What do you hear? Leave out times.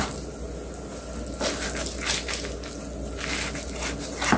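Kitchen knife cutting soaked wakame seaweed on a wooden cutting board.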